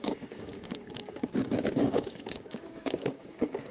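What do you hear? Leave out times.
Cardboard box of a pump sprayer being opened and rummaged through by hand: flaps and packaging rustling and crinkling, with irregular clicks and knocks from the parts inside.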